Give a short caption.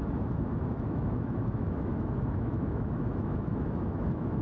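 Steady low rumble of an N700 series Shinkansen heard from inside the passenger car as it runs at speed.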